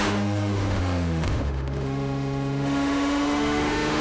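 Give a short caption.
Rally car engine running hard under load.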